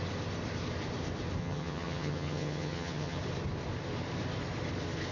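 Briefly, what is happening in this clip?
A railroad grade-crossing bell dings rapidly while a train horn sounds two long blasts.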